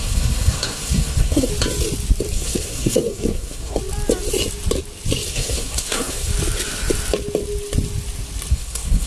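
Steel ladle stirring and scraping masala paste frying in oil in a large metal pot, with repeated clinks that set the pot ringing, mostly through the middle, over a faint sizzle.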